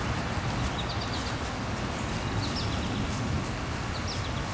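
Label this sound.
bird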